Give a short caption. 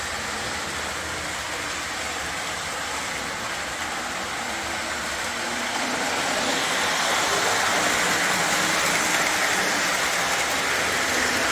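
Model trains running on a layout.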